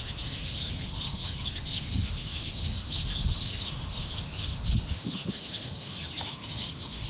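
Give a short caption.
Dense, steady chorus of high chirping birds, with a few dull knocks from the bamboo roof work.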